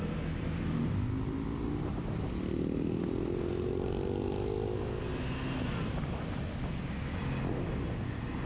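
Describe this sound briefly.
Benelli TNT 25 single-cylinder motorcycle engine running under way, its pitch rising again and again as it accelerates through the gears.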